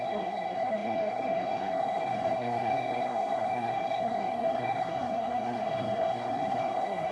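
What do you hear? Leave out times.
A loud, steady high-pitched tone with fainter higher tones above it, held unbroken without any change.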